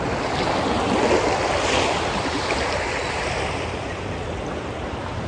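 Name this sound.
waves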